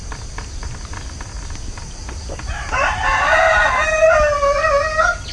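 A rooster crowing once, starting about three seconds in: one long call of some two and a half seconds.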